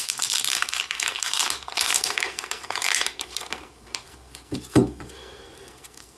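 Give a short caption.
Clear plastic wrap and protective film crinkling and being peeled off a small white power adapter and its coiled cable, in bursts with short pauses.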